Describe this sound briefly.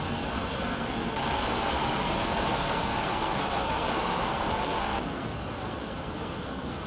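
Road traffic noise: a steady hum of cars and trucks passing on a busy road.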